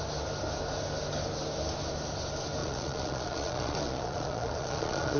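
Whiteboard eraser rubbing across a whiteboard: a faint, steady wiping sound.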